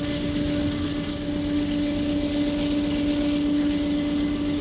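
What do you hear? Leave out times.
Oil train of tank cars moving on the rails, with the steady drone of BNSF GE wide-cab diesel locomotives and the rumble of the cars.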